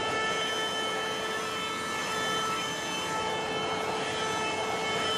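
A 12-volt KOWASIS CHERYLON handheld car vacuum running steadily: a motor whine over a rush of air. Its nozzle rubs across the floor carpet as it sucks up loose styrofoam bits.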